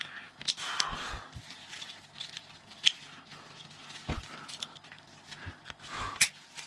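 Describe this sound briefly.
Scattered small metal clicks and taps of a bicycle brake lever being taken apart with a screwdriver, its circlips, pin and spring handled, with rustling of gloves and paper towel.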